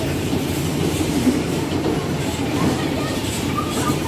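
Electric bumper cars (dodgems) running on the arena's metal floor: a steady, loud rolling rumble of the cars' wheels and drive, with a faint voice or two over it.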